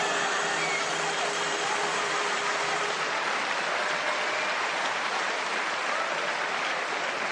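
Large audience applauding steadily, the clapping of many hands blending into an even sound.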